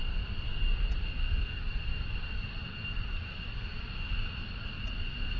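Mitsubishi F-15J's twin turbofan jet engines at taxi power: a steady high-pitched whine over a low rumble.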